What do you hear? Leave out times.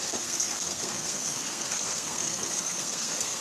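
Steady rain falling, with scattered ticks of drops striking a surface and a constant high-pitched hiss over it.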